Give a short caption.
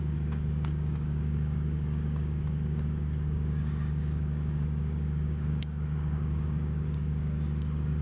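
Steady low mechanical hum like a running engine.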